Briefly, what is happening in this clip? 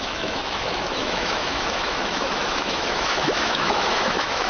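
River water rushing and splashing, a steady hiss that grows gradually louder.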